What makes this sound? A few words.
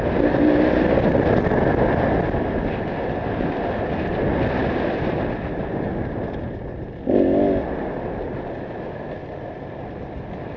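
dirt bike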